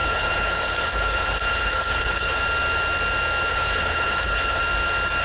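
Computer mouse clicking: a dozen or more short, irregular clicks from the buttons and scroll wheel, over a steady hiss with a faint high whine.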